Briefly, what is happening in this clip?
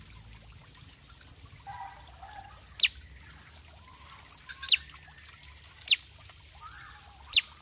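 Black-headed bulbul (kutilang sutra) singing.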